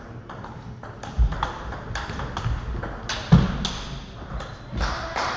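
Table tennis balls clicking off bats and tables in an irregular run of sharp ticks, some from neighbouring tables, in a reverberant hall. Two heavier thuds stand out about one and a half seconds in and again past the three-and-a-half-second mark.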